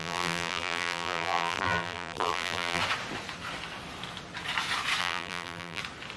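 Corrugated cardboard wrapping rustling and crinkling as it is handled and pulled from around a bottle, with a couple of sharp knocks about two seconds in.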